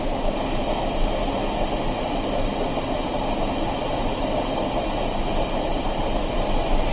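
Steady low hiss of room noise, with no distinct sounds standing out.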